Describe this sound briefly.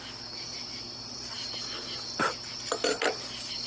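Crickets chirping in a steady, pulsing high chorus.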